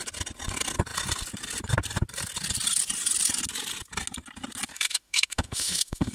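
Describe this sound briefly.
A hand scraper working along a steel lawn mower blade, scraping off dried grass and mud in repeated short strokes, with a few brief pauses.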